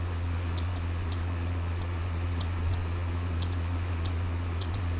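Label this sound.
computer mouse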